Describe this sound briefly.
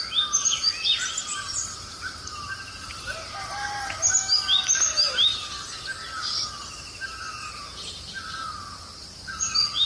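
Wild birds calling.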